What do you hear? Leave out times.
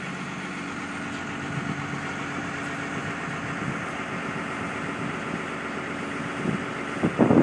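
Hyundai wheel loader's diesel engine idling steadily.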